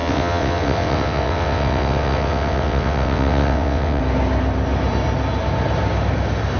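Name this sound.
train horn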